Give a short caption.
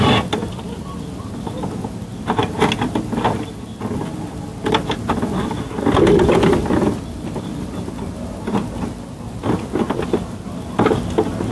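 Irregular clicks, taps and small metallic knocks from hands and tools handling the mechanism of an Elgin sewing machine head during servicing, with a few louder knocks among them. The machine is not running.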